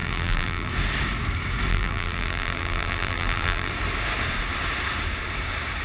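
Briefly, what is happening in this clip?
Harley-Davidson Sportster chopper's V-twin engine running while the bike cruises along a road, mixed with steady wind rush on the microphone.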